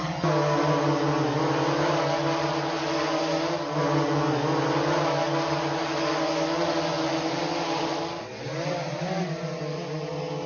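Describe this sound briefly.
Quadcopter drone's motors and propellers humming at a steady pitch.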